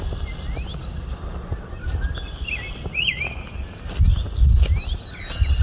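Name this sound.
footsteps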